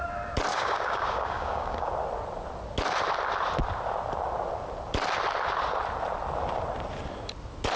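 Four shots from a Phoenix Arms HP25 .25 ACP pistol, two to three seconds apart, each with a long echo trailing off.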